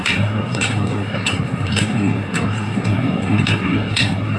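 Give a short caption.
Close-miked eating with the hand: rice squished and mixed with the fingers, chewing, and wet mouth clicks and smacks at irregular intervals, over a steady low hum.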